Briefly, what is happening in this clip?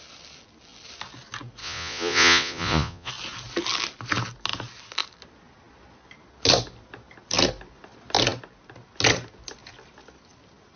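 Slime being pressed and poked by hand in a tub: dense crackling and squishing.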